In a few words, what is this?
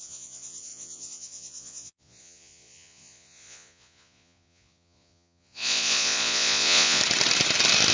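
power tool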